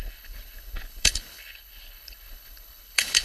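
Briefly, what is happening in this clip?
Shotgun shots fired at a flushed bird.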